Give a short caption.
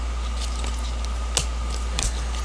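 Gloved hands flipping through a stack of O-Pee-Chee hockey trading cards.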